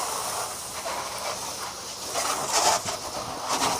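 Garden hose pistol-grip spray nozzle spraying water onto a car, a steady hiss of spray hitting the paint and the wet driveway as the soap is rinsed off.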